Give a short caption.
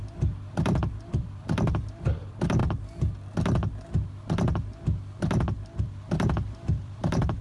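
Car windshield wipers sweeping fast and steadily, heard from inside the car.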